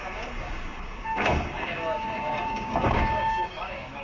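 Mercedes-Benz Citaro G articulated bus slowing almost to a stop: two sharp knocks about a second and a half apart, and a steady high squeal held for about a second and a half between and through the second knock, over the running noise of the bus.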